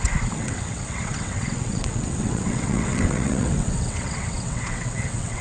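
Steady high-pitched insect drone with a faint chirp repeating about twice a second, over a low rumble.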